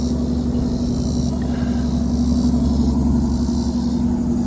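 An engine running steadily at idle: a low, even hum that does not change, with a high hiss coming and going over it.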